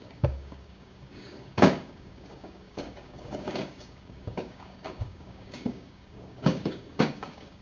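Light, scattered clicks, taps and rustles of plastic VHS tape cases being handled and sorted on a carpeted floor, about one small click or tap every half second or so, with one soft low knock near the start.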